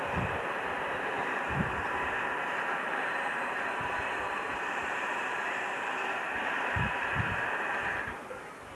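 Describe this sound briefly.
A train passing close along the platform.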